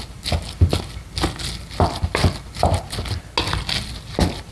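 Bamboo spoon stirring raw ground pork in a stainless steel bowl: irregular short knocks of the spoon against the bowl, roughly one or two a second.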